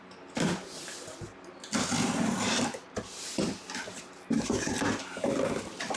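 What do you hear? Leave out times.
A cardboard box and its packing being handled and opened.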